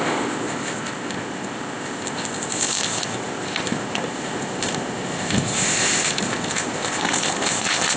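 A dog's paws scrabbling and scraping at a crusty snowbank, crunching and crackling the snow in two bouts: briefly about three seconds in, and again for a second or so near the end.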